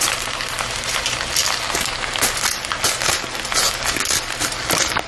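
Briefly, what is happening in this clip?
Peppercorns being cracked in a new, stiff hand-twisted pepper grinder over a pan: a dense, irregular crackle of many small crunches.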